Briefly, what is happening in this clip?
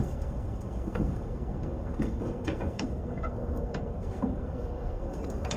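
Irregular light metallic clicks and knocks: hands working the latch and levers of a steam locomotive's butterfly fire door, which is bolted shut and won't open.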